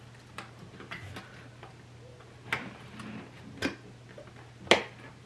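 Fingers prying open the tucked lid of a small cardboard box: a handful of irregular sharp clicks and taps of card, the loudest a little before the end.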